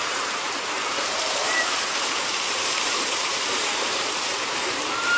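A jet of water spraying and splashing steadily onto an elephant and into its pool, a constant hiss of falling water. A couple of short high calls sound over it, one about one and a half seconds in and another near the end.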